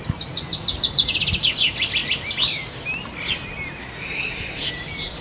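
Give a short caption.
Songbirds singing.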